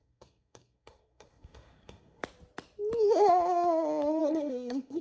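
Light claps or taps at about three a second, then a high, wavering voice held for about two seconds, its pitch sliding slowly down.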